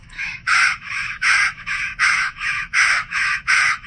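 A person panting rapidly through the open mouth with the tongue stuck out, the 'dog pant' breathwork exercise, a breath of fire through the back of the throat. The breaths come in an even rhythm of about three a second, alternating louder and softer, starting about half a second in.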